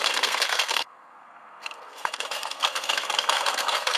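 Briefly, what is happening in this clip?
Small electric gearmotors of a homemade six-legged robot running, a fast rattling clatter with a faint whine as the spoked wheel-legs turn.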